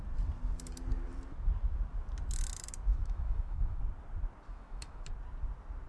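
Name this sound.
torque wrench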